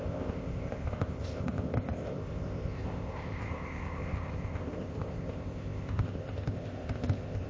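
Amtrak Acela Express train running at high speed, heard from inside the passenger car: a steady rumble of the train on the rails with rushing air. A faint whine comes in briefly about three and a half seconds in.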